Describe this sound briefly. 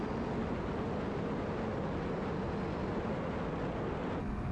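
Suzuki GSX-R 750's inline-four engine running under load while being ridden through gear changes.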